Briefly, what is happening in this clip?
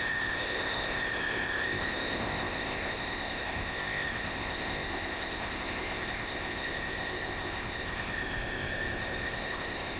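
Syma S009 remote-control helicopter's small electric motors and rotors running, a steady high-pitched whine that wavers slightly in pitch as it flies.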